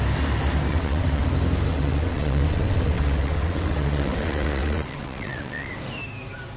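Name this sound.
rumble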